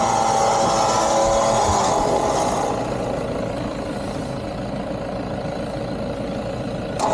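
An off-road vehicle's engine runs during a winch recovery, strongest for the first two seconds or so and then easing to a lower, steadier level. A sharp click comes near the end.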